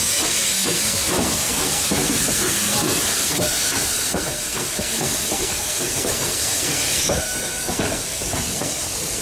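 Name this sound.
steam train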